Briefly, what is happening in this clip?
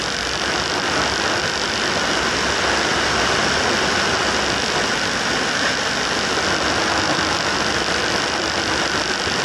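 FPV model aircraft's motor and propeller running steadily, heard through the onboard camera with wind rushing past. The sound swells briefly a few times.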